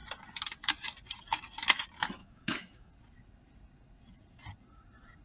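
Wax-paper wrapper of a card pack being peeled and torn open, crinkling and crackling. The wax seal is heavy, so the paper comes apart in many small cracks. About halfway in it goes quiet, apart from one soft tap near the end.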